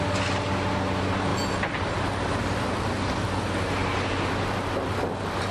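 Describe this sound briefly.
Heavy diesel equipment running steadily.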